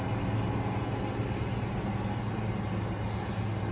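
Fendt tractor's diesel engine running steadily under load, pulling an implement in the ground, heard from inside the cab as an even low hum.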